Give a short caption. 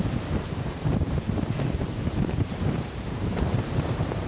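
Wind buffeting the camera microphone: a loud, low, rumbling noise that surges and drops in rapid, uneven gusts.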